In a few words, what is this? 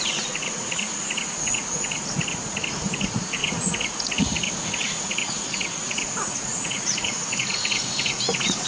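birds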